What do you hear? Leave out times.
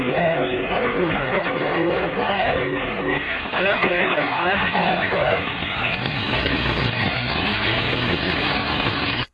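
CB radio receiver on 27.025 MHz playing garbled voices of long-distance skip stations under heavy static.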